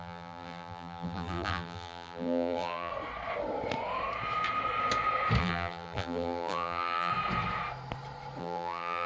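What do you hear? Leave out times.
Metal spoon and aluminium pots knocking and clinking on a gas stove.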